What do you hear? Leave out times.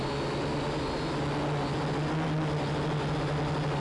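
Kaiser Baas Alpha quadcopter drone's electric motors and propellers buzzing loudly and steadily in flight.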